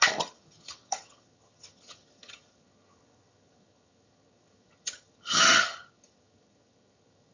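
Plastic Scentsy wax-bar clamshell being handled, a few small clicks and crinkles, then a sniff about five and a half seconds in as the wax is smelled.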